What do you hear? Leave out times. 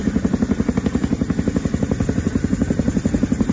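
CH-47 Chinook tandem-rotor helicopter hovering low, its rotors beating in a fast, steady, loud pulse.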